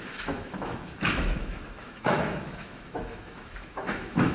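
A series of sharp thuds, roughly one a second and irregular, each ringing on in a large echoing hall.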